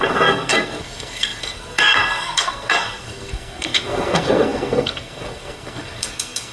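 Cooking utensil knocking and scraping against a pan as patties are laid into sauce: scattered clinks, the loudest a ringing clink about one and a half seconds in.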